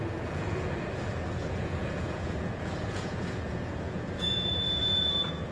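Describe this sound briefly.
Scania K230UB bus, heard from inside the passenger saloon: its five-cylinder diesel engine pulling the bus along, the engine note rising and dropping as the gearbox changes gear.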